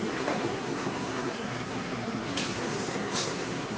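Plastic vacuum-bag sheeting crinkling briefly a few times as it is handled, the clearest crinkles near the middle and toward the end, over a steady low hum.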